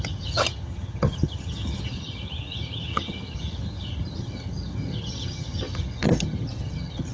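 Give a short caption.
Birds chirping in the background.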